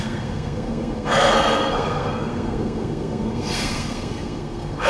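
A man breathing deeply through the microphone, with three audible breaths about two and a half seconds apart, taken as rest between sets of an abdominal exercise.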